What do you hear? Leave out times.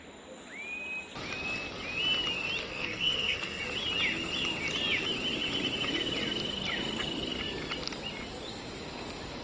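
Outdoor ambience: a steady high insect drone with many short chirping calls scattered through it, over a constant background hiss.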